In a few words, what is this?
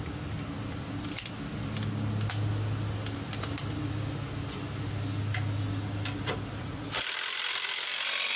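hand tools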